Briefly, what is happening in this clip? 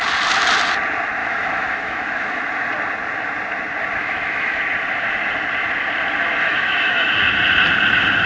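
Steady rush of airflow over the camera microphone on a paraglider in flight.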